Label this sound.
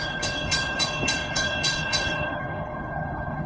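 crossing bell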